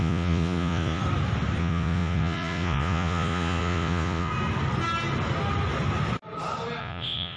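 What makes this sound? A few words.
traffic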